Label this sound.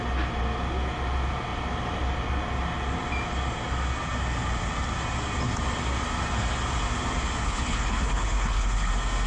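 engine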